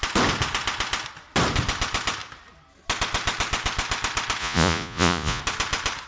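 Machine gun firing blanks in rapid bursts of about ten shots a second, several bursts one after another, each dying away in a short echo.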